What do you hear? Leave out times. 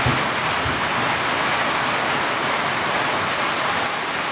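Steady rain on a metal roof, an even hiss of drops.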